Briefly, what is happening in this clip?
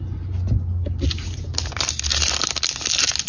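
A Topps Heritage baseball card pack's wrapper being torn open by hand.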